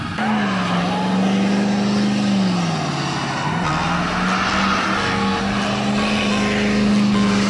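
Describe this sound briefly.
Ford Mustang doing donuts: the engine revs up and down over and over with the rear tires squealing.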